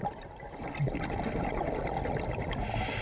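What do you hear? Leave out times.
A scuba diver breathing through a regulator underwater.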